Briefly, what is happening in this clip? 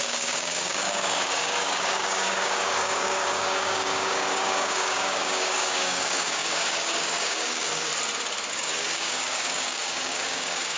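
Craftsman 21-inch push mower's Briggs & Stratton 550 series 140cc single-cylinder four-stroke engine running hard while cutting thick, overgrown grass. Its pitch sags and recovers several times as the blade takes in the heavy grass.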